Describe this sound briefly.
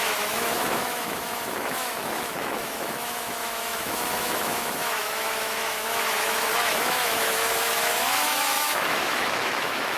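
Quadcopter drone's propellers and motors heard from a camera slung right beneath them.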